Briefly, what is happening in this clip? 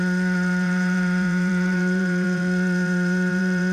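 Electric motor and propeller of a foam FPV plane droning at one steady pitch at cruise throttle, heard through the onboard camera's microphone, with a faint low rush of wind.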